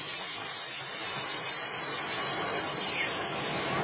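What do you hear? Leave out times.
Knife-punctured lithium-ion pouch battery failing in thermal runaway: a loud, steady hiss of gas spraying from the cell.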